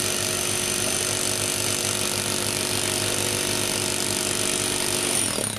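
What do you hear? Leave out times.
Corded electric rotary hammer, set to hammer only, pounding a copper ground rod into rocky ground. It runs steadily.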